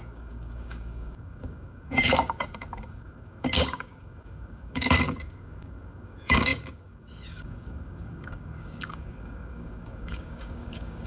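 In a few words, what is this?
glass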